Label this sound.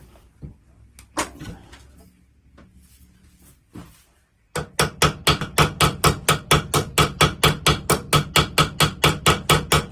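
hammer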